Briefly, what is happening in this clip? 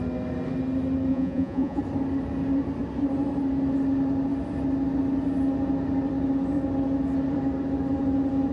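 Siemens S70 light-rail train running between stations, heard from on board: rail and running-gear rumble under an electric motor whine.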